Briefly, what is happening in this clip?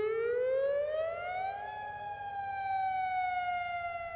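AHAB tsunami warning siren, a tower of stacked disc-shaped horns, sounding its wailing alert tone for a tsunami evacuation, here as a test.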